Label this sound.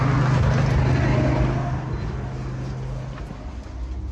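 car engine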